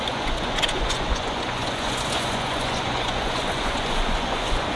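Steady rushing water noise with scattered faint ticks and drips.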